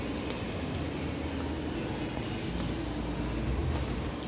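Indoor shopping mall ambience: a steady low rumble under a general hum of the space, with no distinct events.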